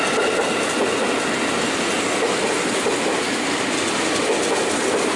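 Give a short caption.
Ex-Japanese 205-series electric commuter train passing close by.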